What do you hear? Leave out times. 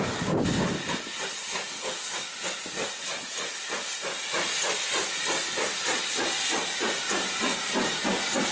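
GWR Manor class 4-6-0 steam locomotive No. 7820 'Dinmore Manor' hauling a passenger train past, its exhaust beating in a quick, even rhythm over a steady hiss of steam.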